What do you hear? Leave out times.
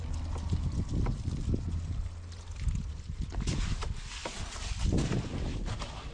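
Water from a garden hose running and splashing into a plastic tub of rice while a hand swishes and rubs the wet grains, washing the rice.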